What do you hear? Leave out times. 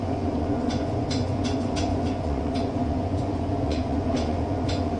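A steady mechanical hum with a low rumble and several fixed tones runs underneath.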